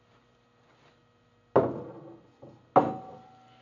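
A steel raised-floor tile, held on a suction-cup lifter, being set down with two sharp knocks about a second apart, each leaving a short metallic ring, with a faint tap just before the second.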